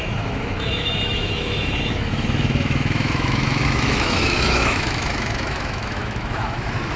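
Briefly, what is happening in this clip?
Street traffic.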